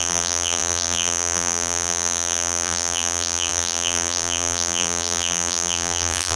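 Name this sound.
insects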